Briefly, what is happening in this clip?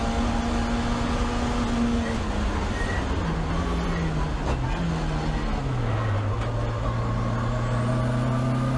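Lancia Delta HF Integrale's turbocharged four-cylinder engine, heard from inside the race car's cockpit on a flying lap.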